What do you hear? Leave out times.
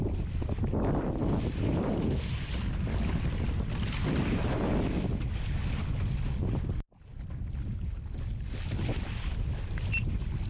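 Strong wind buffeting the microphone while a pedal kayak crosses choppy lake water.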